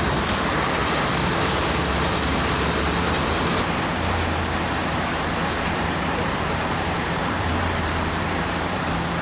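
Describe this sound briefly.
Heavy truck engines running amid street traffic noise.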